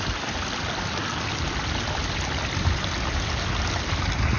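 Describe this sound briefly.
Small woodland stream trickling steadily over a little drop, over a low, uneven rumble.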